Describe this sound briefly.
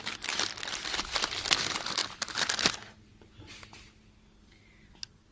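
Crinkling and rustling of plastic snack wrappers.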